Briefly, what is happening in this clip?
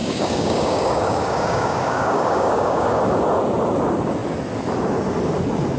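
Rough storm surf breaking and washing into a rocky cove, with wind buffeting the microphone.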